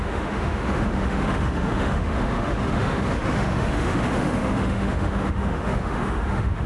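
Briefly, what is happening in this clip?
Steady rumbling noise of road traffic.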